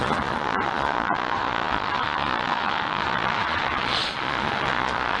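Steady, loud noise of passing road traffic.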